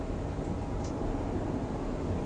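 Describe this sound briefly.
Glass-walled passenger lift travelling, with a steady low hum and scattered clicks and rattles.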